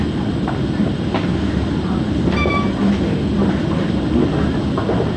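Steady low rumbling background noise with a few faint clicks, and a brief high pitched tone a little before the middle.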